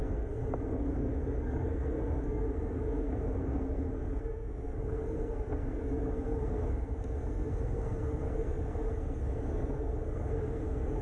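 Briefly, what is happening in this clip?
Steady wind rushing over the microphone of a road bike ridden at race speed.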